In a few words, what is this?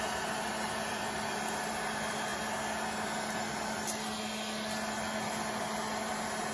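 heat gun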